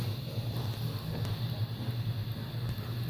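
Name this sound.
plastic toy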